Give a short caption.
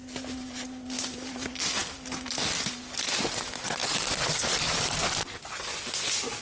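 Water sloshing and trickling as a container is dipped into a woodland pond and filled, in irregular splashes and pours.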